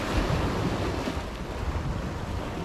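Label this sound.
ocean waves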